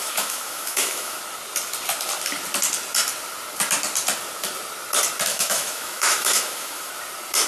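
Typing on a laptop keyboard: uneven runs of soft key clicks with a few sharper, louder key strikes scattered through, the loudest pair near the end.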